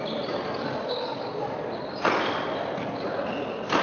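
Two sharp racket strikes on a badminton shuttlecock, about a second and a half apart, in the echo of a large sports hall. Short high squeaks of shoes on the court floor come between them, over a steady background of crowd voices.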